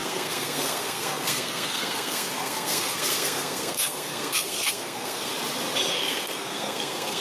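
Steady outdoor background hiss with a few sharp crackles of dry leaves about halfway through, as a macaque walks over leaf litter, and a few short high chirps near the end.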